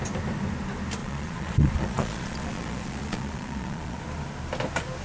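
A steady low hum, with one dull knock a little under two seconds in and a few faint light clicks.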